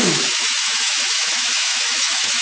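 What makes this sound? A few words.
frying pan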